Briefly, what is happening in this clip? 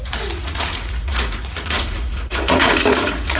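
Close, ASMR-style tapping and scratching of fingers on a desk and papers.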